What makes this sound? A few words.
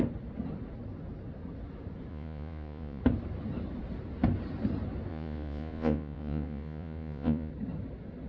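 fireworks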